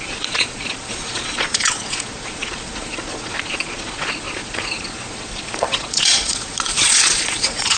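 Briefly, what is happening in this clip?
Close-miked eating of fried breadcrumb-coated cheese sticks.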